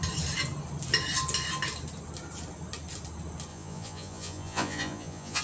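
Metal spoon clinking and scraping against a stainless steel pot, in clusters of sharp clatter at the start and again from about four and a half seconds in, with a quieter stretch between.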